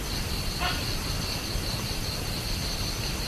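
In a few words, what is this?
insect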